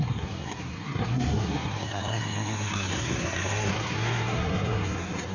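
A car engine running with a steady low hum that starts about two seconds in, swells slightly a couple of seconds later and then eases off.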